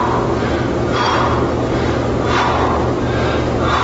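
A man's sharp breaths out, four of them about one every 1.4 seconds, paced with each resistance-band row; a low steady hum underneath.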